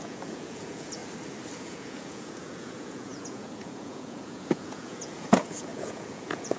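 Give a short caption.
Handling noise from a GoPro camera being adjusted by hand: a steady rubbing rustle with scattered knocks and clicks.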